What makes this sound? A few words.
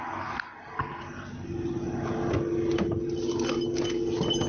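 camera handling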